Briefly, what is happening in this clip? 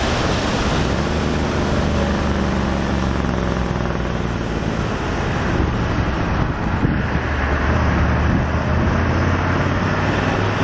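Straight-piped, turbocharged Ford 7.3 IDI diesel V8 in an F350 pulling away and accelerating, its note rising and falling with the revs.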